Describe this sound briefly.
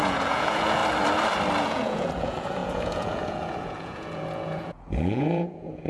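BMW M140i's B58 3.0-litre turbocharged straight-six with both exhaust resonators deleted. First it accelerates past with the engine pitch climbing.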